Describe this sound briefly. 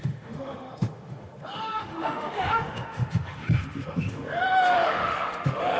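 Indoor volleyball rally: the ball is hit with sharp smacks a few times.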